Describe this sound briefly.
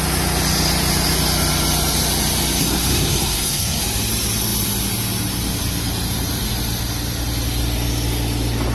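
Wood-Mizer LT15 GO portable band sawmill running under load, its gas engine driving the band blade as the saw head is pushed by hand through a cant.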